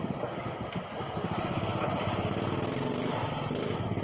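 Small motorcycle engine running steadily, with a rapid low pulsing beat, swelling a little in loudness partway through.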